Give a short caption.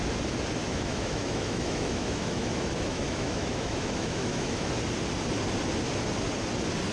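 Shallow rocky trout stream rushing over riffles, a steady roar of white water.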